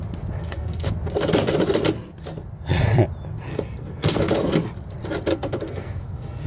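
A paper envelope scraping through a metal door mail slot, with the slot's flap clattering, in several short bursts as the mail is pushed in and shoved back out from the inside by a cat.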